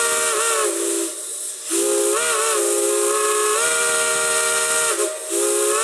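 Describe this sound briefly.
Steam hissing with a low steady hum.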